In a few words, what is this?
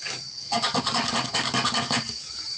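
scratch-off ticket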